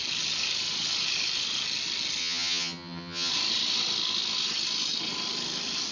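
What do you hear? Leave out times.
Wood lathe running with its motor humming and a steady whine, while sandpaper is pressed against the spinning wooden bowl blank.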